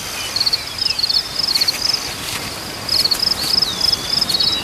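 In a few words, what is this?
insect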